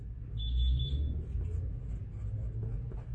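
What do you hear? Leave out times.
Wooden pencil scratching on paper in short sketching strokes.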